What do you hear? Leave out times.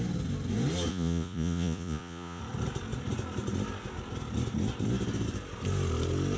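Off-road motorcycle engines revving up and dropping back in uneven bursts as the bikes claw up over rocks.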